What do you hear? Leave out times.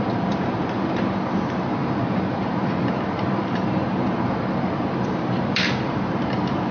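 Scattered light clicks and taps from a USB-A cable and plug being handled and plugged into a PC.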